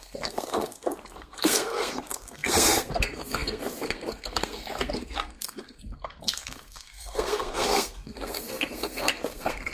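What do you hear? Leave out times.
Close-miked wet chewing and slurping of a juicy lamb dumpling and bread, with dense mouth clicks and smacks and louder wet bursts now and then.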